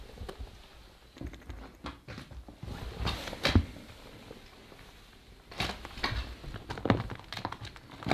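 Irregular crunches, scuffs and knocks of feet and hands moving over a floor covered in fallen plaster and debris, with a louder cluster about three seconds in and more toward the end.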